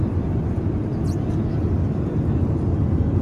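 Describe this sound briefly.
Steady low rumble of a Boeing 787's cabin in flight: engine and airflow noise heard from an economy seat, with a few faint clicks.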